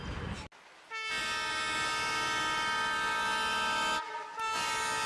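Train horn sounding two long, steady blasts with a short break between them; before the first blast, a moment of train running noise that cuts off abruptly.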